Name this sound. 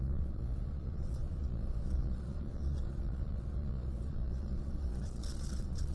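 paper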